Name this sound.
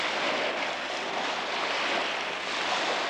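water waves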